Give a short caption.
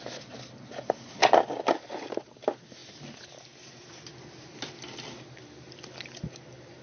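A dog crunching and chewing bone nubs.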